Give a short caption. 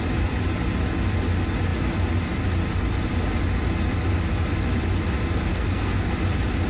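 Commercial Laars Pennant hydronic boiler's combustion fan and circulating pump running: a loud, steady hum with a strong low drone and several steady tones over it. The pump sounds horrible.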